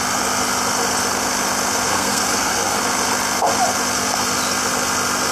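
Steady hum of the tank's pump. A little after halfway come a few short sounds as a hand moves an ornament in the water.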